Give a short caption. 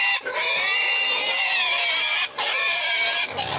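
Pigs squealing loudly and almost without pause, high calls that waver in pitch.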